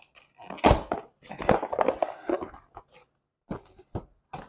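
A cardboard box being opened and unpacked by hand. There is a thump about a second in, then rustling and crinkling of packing paper and cardboard, and a few short taps near the end.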